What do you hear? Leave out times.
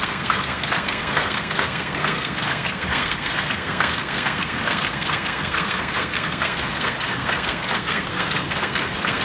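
A 1930 power weaving loom running, a loud, continuous clatter of rapid clicks and knocks over a steady low hum.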